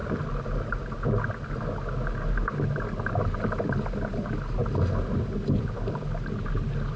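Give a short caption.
Water rushing and slapping against the polyethylene hulls of a Hobie Tandem Island trimaran sailing under way, with many irregular splashes and knocks.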